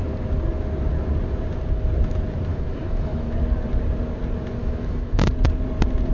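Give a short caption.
Double-decker bus's diesel engine running under way, a heavy low rumble.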